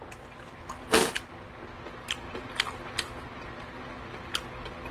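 Close-miked eating sounds from a man eating chicken soup with chopsticks: a short, loud, noisy puff about a second in, then scattered sharp clicks of chewing and chopsticks, over a faint steady hum.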